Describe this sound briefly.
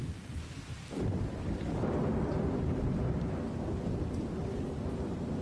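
Rain falling on dry ground during the first rains of the wet season.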